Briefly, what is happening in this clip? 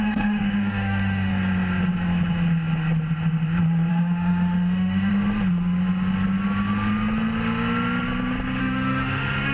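Suzuki GSX-R600 K4 inline-four engine through an aftermarket Werx exhaust, heard from an onboard camera at track speed.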